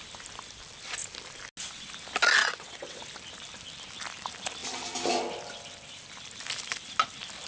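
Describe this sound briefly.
Metal ladle stirring a large wok of soup and greens, with the liquid sloshing.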